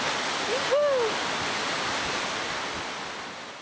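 Steady rush of breaking surf, with wind on the microphone. A short call that rises then falls cuts through about a second in. The sound fades out near the end.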